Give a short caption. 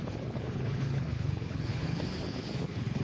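A vehicle's engine running steadily at a constant pace, heard on board with wind and travel noise.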